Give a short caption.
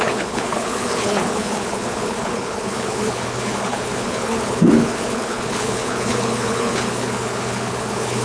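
Honeybees buzzing in a steady hum as many fly around the hive entrance.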